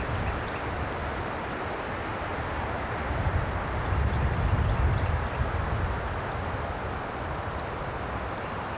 Ozone National Forest - Ozone Recreation Area & Campground
Sounds of the Ozone Recreation Area & Campground inside the Ozone National Forest. The wind started to pickup so the sound of the wind in the trees can be heard.